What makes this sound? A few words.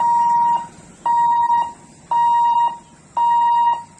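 crossing alarm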